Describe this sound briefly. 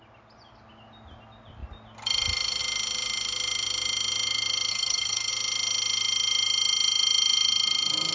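Level-crossing warning bell ringing loud and steady.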